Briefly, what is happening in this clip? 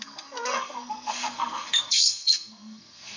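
Baby monkey squealing in short, high-pitched bursts while it is rubbed dry in a towel, in three clusters.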